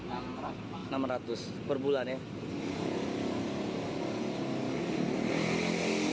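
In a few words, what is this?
vehicle engine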